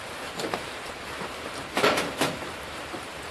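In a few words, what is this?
rain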